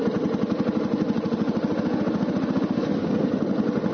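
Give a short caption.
Royal Enfield Bullet Standard 350's single-cylinder engine running steadily under way, its exhaust beating evenly through a hollow long-bottle silencer.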